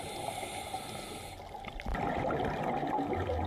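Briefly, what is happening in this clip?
Underwater sound picked up by a diver's camera: a steady bubbling, rushing wash of water.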